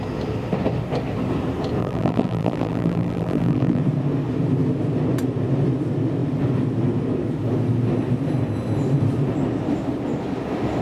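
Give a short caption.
Seibu Shinjuku Line electric commuter train running at speed: a steady rumble of wheels on rails heard from inside the carriage.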